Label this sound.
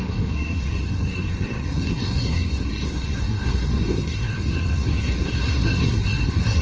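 freight train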